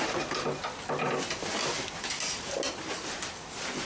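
Irregular light clicks, taps and scrapes of small art supplies being handled, as a stick of charcoal is picked out.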